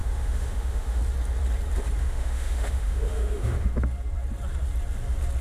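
Wind buffeting an action camera's microphone over rushing river rapids, a steady low rumble with water hiss. A few brief knocks come in the middle, and there is a short wavering voice a little after three seconds in.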